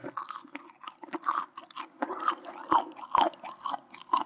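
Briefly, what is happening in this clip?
Close-miked chewing of McDonald's french fries: a dense run of wet mouth clicks and soft crunches, broken by a few short pauses between mouthfuls.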